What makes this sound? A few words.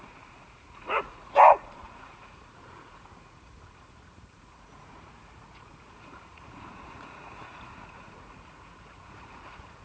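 dog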